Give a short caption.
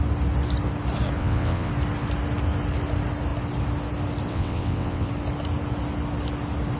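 A steady high-pitched chorus of crickets, broken by a few short sharp cracks from a CO2-powered Schofield BB revolver being fired.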